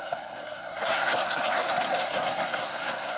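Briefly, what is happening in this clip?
Hot caramel sizzling and bubbling in a stainless steel pot as warm whipping cream hits it, with a wooden spatula stirring and scraping against the pot.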